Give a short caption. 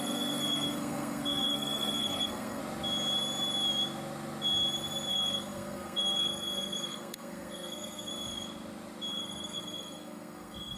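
Heavy TATA lorry's diesel engine running as it drives away, fading steadily into the distance.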